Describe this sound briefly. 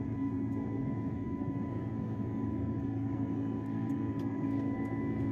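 Airbus A320neo cabin noise heard from a window seat over the wing as the airliner climbs after takeoff: the turbofan engines and airflow make a steady drone with a constant low hum and fainter higher tones, unchanging throughout.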